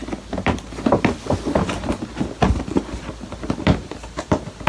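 Toy packaging being handled and opened: a string of irregular sharp clicks, taps and crinkles of plastic and cardboard, with no talking.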